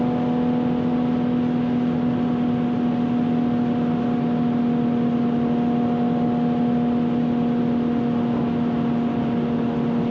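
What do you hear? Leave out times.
Nissan 370Z's 3.7-litre V6 through a Tomei titanium exhaust, heard inside the cabin while driving, over tyre and road noise.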